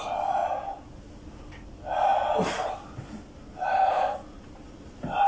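A person breathing out hard with effort: four forceful, partly voiced exhalations about a second and a half apart, the last one the loudest, one with each rep of the exercise.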